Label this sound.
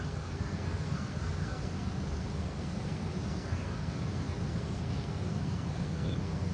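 bird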